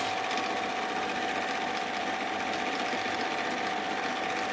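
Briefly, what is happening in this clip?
Super 8 film projector running steadily: an even mechanical whir of the motor and film transport, with a constant tone.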